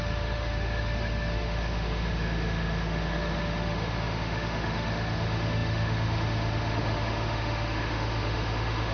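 Scania S500 truck's 13-litre straight-six diesel idling steadily.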